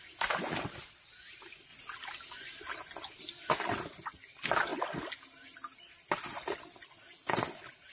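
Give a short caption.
Steady high-pitched drone of forest insects.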